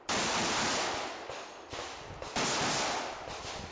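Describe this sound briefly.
Pistol shots fired in quick strings of two and three, about two dozen in all, each with a ringing echo tail, broken by short pauses between strings.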